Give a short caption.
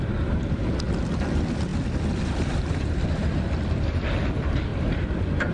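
Steady low rumble of an M3 amphibious bridging vehicle's diesel engine as it drives into the river and pushes through the water, mixed with wind buffeting the microphone.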